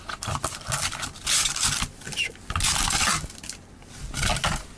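Foil trading-card packs crinkling and scraping against each other and the cardboard box as they are pulled out by hand, in several short rustling bursts.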